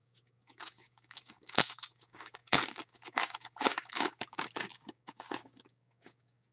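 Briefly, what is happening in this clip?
Trading card pack wrapper being torn open and crinkled by hand.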